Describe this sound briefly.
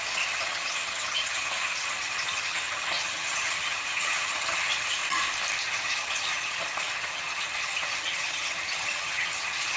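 Cornflour-coated chicken pieces deep-frying in hot oil in a wok.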